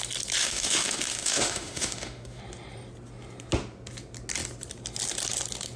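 Trading-card pack wrappers crinkling in short irregular bursts as packs are opened and handled, with one sharp tap about three and a half seconds in.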